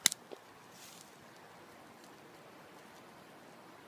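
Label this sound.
knife cut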